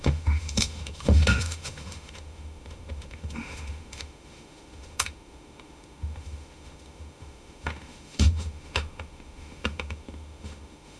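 Scattered light clicks and taps of small metal parts being handled: a steel spring being fitted against a brass powder flask. The clicks come irregularly, with the loudest knocks about a second in and again about eight seconds in.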